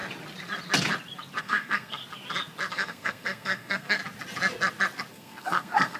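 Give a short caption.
Ducks quacking in a rapid, continuous run of short calls.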